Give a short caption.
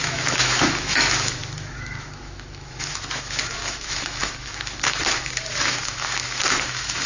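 Black plastic parcel wrapping crinkling and crackling irregularly as it is handled and pulled open.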